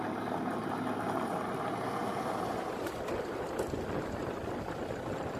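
Open safari vehicle driving off on a gravel road: a steady engine drone mixed with tyre noise.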